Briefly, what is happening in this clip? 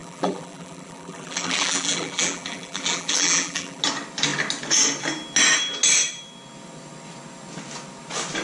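Aluminum square tube being handled and worked by hand on a wooden bench.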